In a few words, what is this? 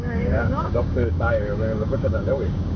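car interior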